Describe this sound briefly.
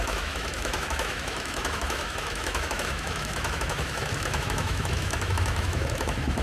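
Märklin H0 model train running along the track and growing louder as it comes closer: a low rumble under a hiss, with rapid fine ticking from the wheels on the rails.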